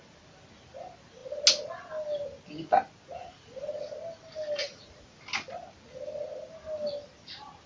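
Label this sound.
dove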